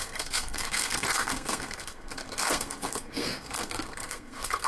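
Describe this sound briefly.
Foil wrapper of a trading card pack crinkling and tearing as it is handled and opened by hand, in a run of crackles.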